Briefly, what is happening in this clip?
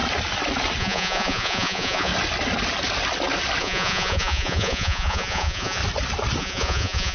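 Fountain water pouring over a ledge and splashing, a steady, even noise.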